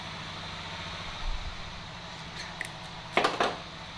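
A steady low mechanical hum with a fast even pulse, swelling briefly about one and a half seconds in. Two sharp clicks come in quick succession about three and a half seconds in.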